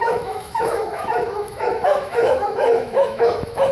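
A dog whimpering and yipping in short, high, pitched cries that repeat every half second or so.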